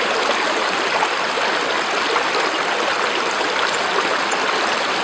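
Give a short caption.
Stream water running steadily, an even rushing hiss.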